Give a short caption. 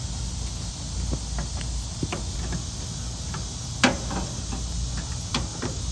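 Scattered small clicks and ticks of a screwdriver and wire lugs on the screw terminals of a mini split outdoor unit's terminal block.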